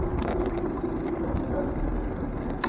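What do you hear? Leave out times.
Wind and road noise on a bicycle-mounted camera riding along a city street, with traffic around.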